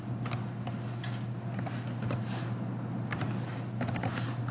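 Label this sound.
keyboard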